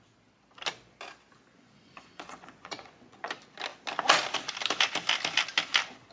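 Addi King circular knitting machine being turned by its crank, its plastic needles clicking: a few scattered clicks at first, then a fast run of clattering clicks from about three and a half to six seconds in.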